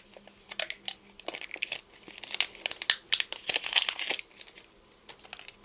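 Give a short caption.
Plastic protective wrapping being peeled and crinkled off a small power adapter.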